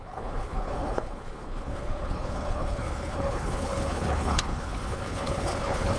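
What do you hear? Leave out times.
Road noise from a moving car, heard from inside it, with wind buffeting the microphone.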